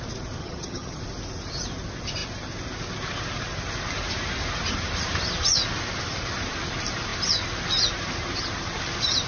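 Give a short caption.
Garden sprinkler spray hissing steadily, with short high bird chirps scattered through.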